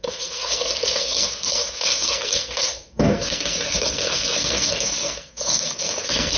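Wire whisk scraping and rattling rapidly against a stainless steel mixing bowl, creaming butter, peanut butter and sugar into a stiff topping mixture, with one sharp knock about two and a half seconds in.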